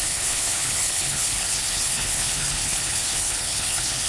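Potatoes and fenugreek leaves sizzling in hot oil in a kadhai, a steady even hiss.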